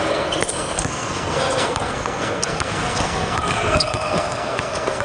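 Basketball dribbled on a hardwood gym floor, with sneakers squeaking in short high chirps as players cut and change direction.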